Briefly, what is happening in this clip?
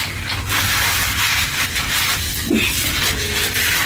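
An African grey parrot ruffling and shaking its damp feathers: a dry, patchy rustling.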